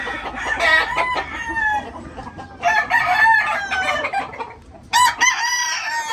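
Several gamecocks crowing, in three long bouts with only short breaks between them, the crows overlapping one another.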